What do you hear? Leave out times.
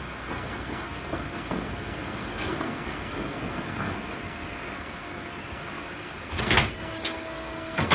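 Automatic sheet-metal HVAC duct production line running, with sheet steel feeding through its rollers.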